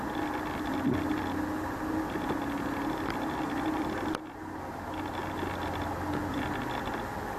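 Steady hiss and faint hum from a faulty camera microphone. There are a couple of small clicks, then one sharp crack about four seconds in, after which the hiss briefly drops.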